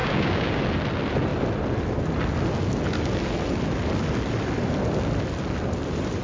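Sakurajima volcano erupting: a loud, steady, deep rumble as the ash plume blasts from the crater, easing slightly over the seconds.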